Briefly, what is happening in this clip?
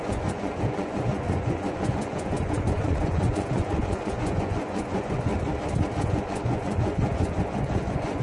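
Steady low mechanical rumble in the background, even throughout with no distinct events.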